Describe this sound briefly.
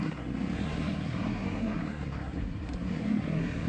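Off-road motorcycle engine being ridden along a dirt trail, its pitch rising and falling over and over as the throttle is opened and closed.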